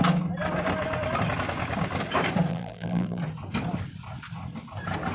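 Swaraj 724 XM tractor's diesel engine running steadily while its hydraulic tipping trailer is raised, with a load of soil sliding out of the back.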